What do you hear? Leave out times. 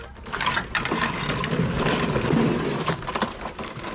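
Gas walk-behind lawn mower with its engine off being pushed over pavement and into grass: its wheels and frame rattle and click steadily.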